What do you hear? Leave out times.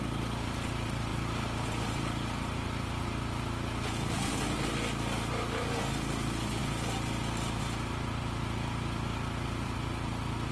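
Petrol engine of a 14 hp wood chipper running steadily at working speed.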